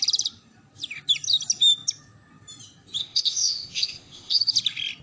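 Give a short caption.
Young canary singing in short, high-pitched phrases of rapid chattering trills and chirps, one after another with brief pauses. This is the 'ngeriwik' trilling style that a juvenile canary is learning.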